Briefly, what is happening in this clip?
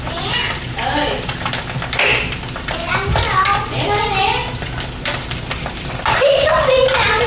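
Eggs sizzling in a frying pan while a spatula stirs them and knocks against the pan a few times.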